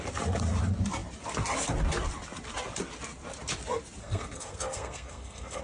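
Golden retrievers moving about close by, with a single loud thump about two seconds in.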